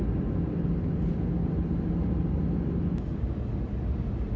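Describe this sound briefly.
Inside the cabin of an Airbus A319 airliner on its descent to land: a steady rush of engine and airflow noise with a low engine hum.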